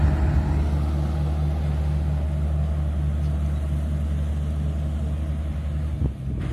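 Mahindra Arjun 555 DI tractor's four-cylinder diesel engine pulling a loaded trolley, a steady low drone that slowly fades as the tractor draws away. About six seconds in it drops off, and a few rough gusts of wind hit the microphone.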